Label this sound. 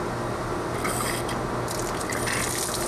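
running water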